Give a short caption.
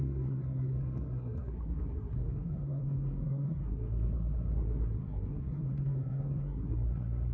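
Car engine and tyre noise heard from inside the cabin while climbing a mountain highway.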